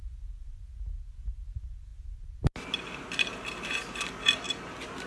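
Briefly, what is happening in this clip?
A low, muffled rumble with uneven pulses.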